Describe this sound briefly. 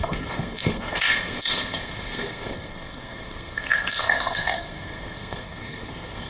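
Beer poured from an aluminium can into a pint glass.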